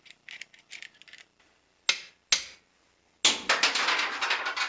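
Metal clinking and knocking as a lug nut stuck inside an impact-wrench socket is worked loose: light clicks at first, two sharp knocks about two seconds in, then a loud rapid clatter for about a second and a half near the end.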